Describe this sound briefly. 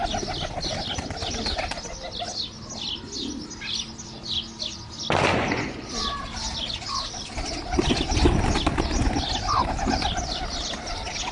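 Domestic pigeons cooing and flapping their wings, over fast, continuous high-pitched bird chirping.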